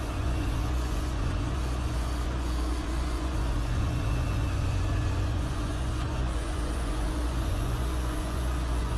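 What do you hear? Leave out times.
Diesel engine of a wheeled excavator running steadily while its grapple handles logs, a low engine hum whose note shifts slightly a few times.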